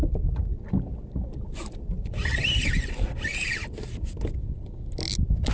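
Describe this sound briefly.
Wind rumbling on the microphone over water around a small boat.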